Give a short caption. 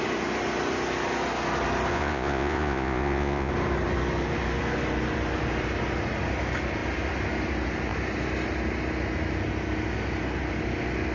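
Road traffic.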